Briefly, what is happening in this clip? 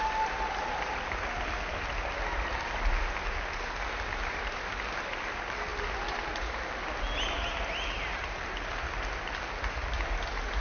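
Audience applauding in a large concert hall, breaking out suddenly as an orchestral piece ends and continuing steadily.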